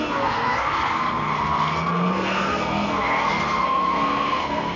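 A drift car's tyres squealing in one long unbroken slide, with the engine revving underneath.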